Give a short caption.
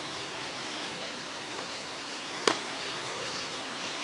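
Steady rain falling during a thunderstorm, an even hiss.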